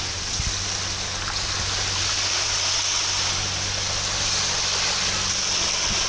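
Water washing around an anchored yacht, its hiss swelling and easing every couple of seconds, over a steady low hum of the boat's machinery, with a soft bump about half a second in.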